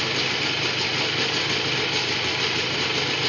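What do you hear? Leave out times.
Polaris Sportsman 400's liquid-cooled two-stroke engine running at idle just after starting, freshly rebuilt with a .040" over Wiseco top end.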